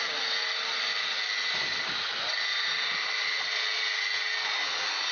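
Oxy-fuel gas cutting torch hissing steadily as its flame and oxygen jet cut into a block of metal, the hiss growing fuller about one and a half seconds in.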